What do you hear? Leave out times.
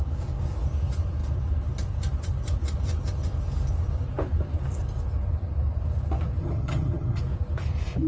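Light clicks and taps of kitchen handling as raw pork spare ribs are turned and seasoned on a ceramic platter on a stone counter.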